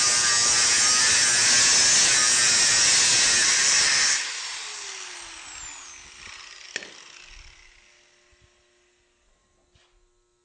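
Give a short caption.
Angle grinder cutting stainless steel expanded-metal grate.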